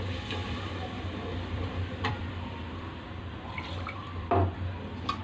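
Masala sizzling in a pot as it is stirred with a ladle, with a few clinks of steel utensils. The loudest, a sharp metal clink, comes about three-quarters of the way in.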